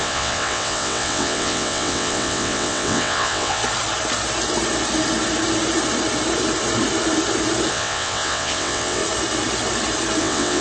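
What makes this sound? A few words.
water tap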